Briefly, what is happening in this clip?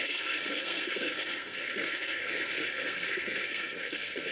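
Peanuts dry-roasting in a steel pan, the nuts rattling and crackling against the metal as they are stirred, over a steady hiss.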